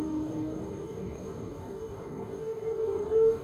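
Renfe series 450 double-deck electric train heard from inside while it runs into a station: a steady rumble with thin whining tones from the traction equipment that shift in pitch, and a brief louder tone just before the end.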